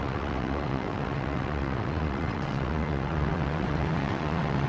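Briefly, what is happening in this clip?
Steady roar of surf and city traffic heard from a high balcony, even and unbroken.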